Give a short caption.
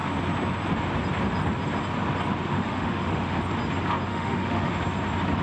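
Heavy quarry machinery running steadily: a Lokotrack LT125 mobile jaw crusher crushing rock and a CAT 374FL hydraulic excavator working beside it, heard as one constant loud drone with a steady whine in it.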